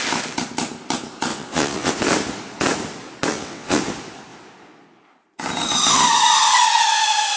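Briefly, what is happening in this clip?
A 100-shot mixed-tube consumer fireworks cake firing in rapid succession: quick launches and crackling aerial bursts.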